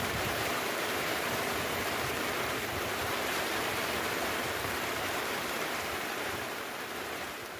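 Heavy rain pouring onto the sea surface around an outrigger boat, a steady dense rush of water noise that fades out near the end.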